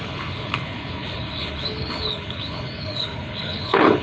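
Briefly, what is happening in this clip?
Birds calling over a steady background hum.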